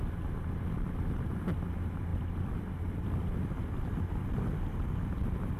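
Steady wind rush and low engine drone at highway speed on a Can-Am Spyder F3 three-wheeled motorcycle with its Rotax 1330 inline-triple, picked up by a helmet-mounted microphone.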